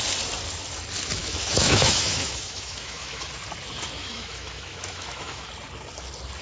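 Small forest brook running over stones, a steady rush of water, with two louder bursts of noise near the start and about one and a half seconds in.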